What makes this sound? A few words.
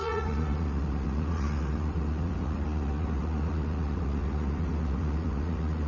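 train horn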